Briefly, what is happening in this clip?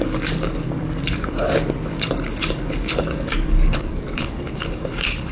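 Close-miked eating: a person biting and chewing food, with irregular sharp crunches and wet mouth clicks.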